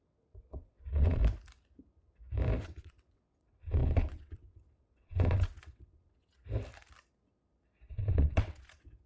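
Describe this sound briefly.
A large kitchen knife chopping a bar of dark chocolate on parchment over a wooden cutting board: each stroke is a crisp crack of the chocolate with a knock of the blade on the board.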